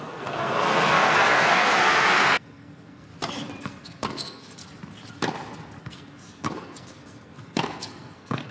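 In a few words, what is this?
tennis match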